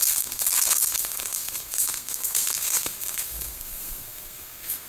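Foil wrapper of a 2011/12 Upper Deck SPX hockey card pack being torn open and crinkled by hand. The crackling is busiest in the first three seconds and thins to a few scattered crinkles after that.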